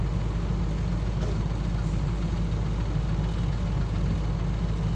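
Komatsu PC200 excavator's diesel engine running steadily, with the bucket of soil held raised over a dump truck.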